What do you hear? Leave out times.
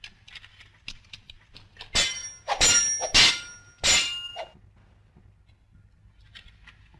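Swords clashing in a film fight soundtrack: scattered light clicks and knocks.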